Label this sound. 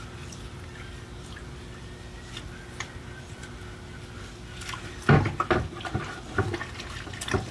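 liquid splashing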